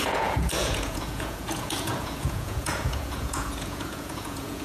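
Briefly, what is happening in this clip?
Small plastic clicks and taps as the parts of a gas lighter are handled and fitted back together.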